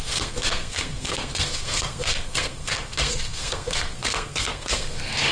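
A deck of tarot cards being shuffled by hand: a run of quick, irregular card clicks and flicks, a few per second.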